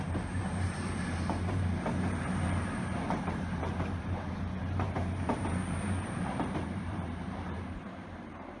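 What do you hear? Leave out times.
Two coupled CrossCountry Voyager diesel-electric trains pulling out along the platform: a steady low drone from their underfloor diesel engines, with wheels clicking over rail joints.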